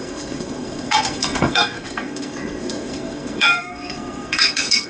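Kitchen utensils clinking: a metal spatula knocking in a frying pan as lobster cakes are lifted out, then, about three and a half seconds in, a sharp clink that rings briefly, followed by a few light spoon taps against a small ceramic bowl.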